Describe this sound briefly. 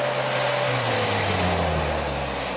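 Wood-Mizer portable band sawmill: its engine spins up to full speed and the band blade saws through a log with a steady hiss.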